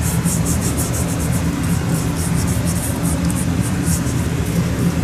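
Short-bristled paintbrush scrubbing Derwent colour into paper: quick scratchy strokes, about three a second, that stop about four and a half seconds in. A steady low hum runs underneath.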